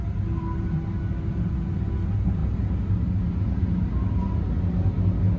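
DART light rail train's steady low rumble with faint whining tones above it, growing slowly louder.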